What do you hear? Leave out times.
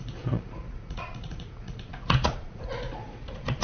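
Irregular keystrokes and clicks on a computer keyboard, faint, with a few louder taps now and then.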